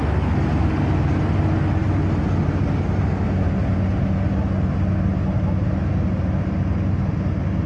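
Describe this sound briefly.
A New Hind 999 combine harvester's diesel engine and threshing machinery running steadily, fading slowly as the machine moves away. In the last moment a rapid, warbling, siren-like tone starts.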